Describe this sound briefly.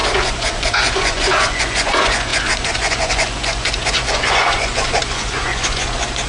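Pencil scratching on sketchbook paper in quick repeated shading strokes, a few of them louder.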